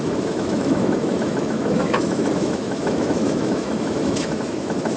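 Rain pattering on a car's roof and windshield, heard from inside the car as a steady patter with scattered sharper drop taps.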